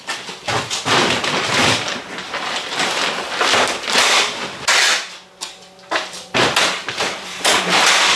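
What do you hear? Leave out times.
Roof tiles clinking and clattering as they are lifted, carried and stacked against each other: a run of sharp knocks at irregular intervals.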